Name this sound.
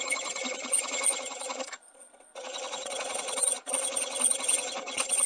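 hacksaw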